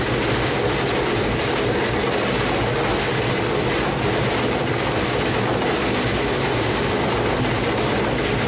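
Gorenje WNHEI washing machine running hard with a soaking wet load: a loud, steady mechanical drone with a constant rattle from the machine.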